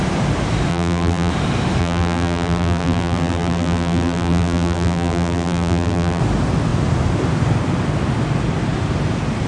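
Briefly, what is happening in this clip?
Steady wash of ocean surf breaking on a sandy beach, mixed with wind noise on the microphone.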